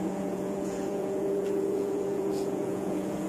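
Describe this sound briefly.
Steady drone of ship engine-room machinery and ventilation: a constant low hum with a few faint metallic clinks.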